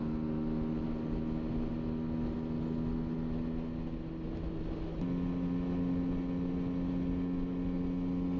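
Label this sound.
motorcycle engine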